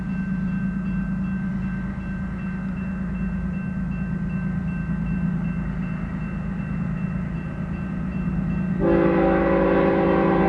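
Railroad crossing bell ringing steadily over a low rumble. About eight and a half seconds in, the air horn of an approaching freight train's lead locomotive, a GE ES44C4, sounds loudly: a multi-note chord held through the end.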